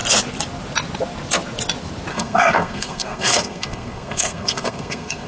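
A person slurping and chewing noodles: a string of short, irregular slurps and wet mouth noises.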